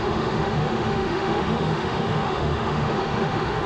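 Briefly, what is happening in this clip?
Steady drone of a diesel generator set running under automatic step loading from a resistive/inductive load bank, mixed with the load bank's cooling fans.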